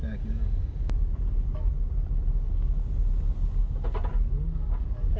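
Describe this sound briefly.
Steady low rumble of a car driving slowly.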